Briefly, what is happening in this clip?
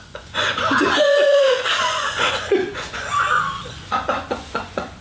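A man and a woman laughing together.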